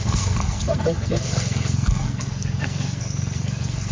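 Short, soft monkey calls over a low outdoor rumble, with a single knock about two seconds in.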